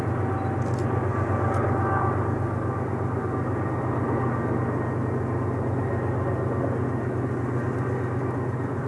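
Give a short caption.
Diesel freight locomotive engines running, a deep, steady hum.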